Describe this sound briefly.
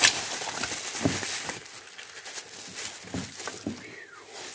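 Rustling and crinkling of bubble wrap and foam packaging, with a cardboard box being handled and scattered light clicks and knocks.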